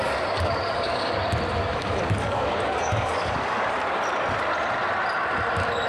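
Basketball game sounds on a wooden court in a large echoing hall: sneakers squeaking and a ball bouncing as the players move up the floor, over a steady background noise.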